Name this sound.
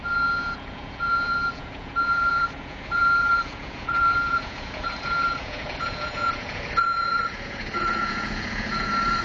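reversing alarm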